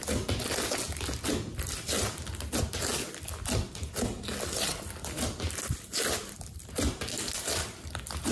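Thick fluffy slime dotted with small foam beads being pressed and stretched by hand, giving irregular crackling pops and clicks, several each second.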